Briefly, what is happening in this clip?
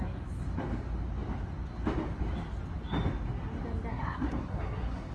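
Passenger train running on rails, heard from inside the carriage: a steady low rumble with occasional short knocks.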